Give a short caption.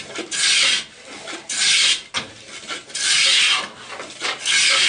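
Compass plane shaving the curved inside edge of a mahogany seat slat.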